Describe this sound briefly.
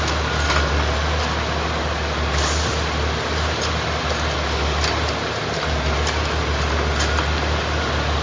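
Diesel engines of railroad maintenance-of-way machines running steadily, with scattered light clicks.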